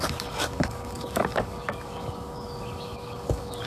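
Plastic bag of bonsai soil being handled and turned, crinkling in short irregular crackles. A faint steady hum sits underneath.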